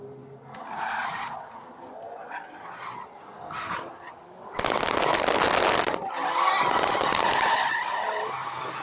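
Ford AU Falcon sliding through a drift, heard from inside the cabin: the engine running and tyres skidding. A loud harsh crackling noise breaks in twice, about four and a half and six and a half seconds in.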